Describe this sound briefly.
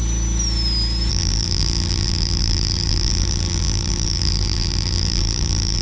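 High-speed rotary carving handpiece whining as its small burr cuts fish scales into wood. The high whine wavers up and down in pitch as it bites into each scale, over a steady low hum.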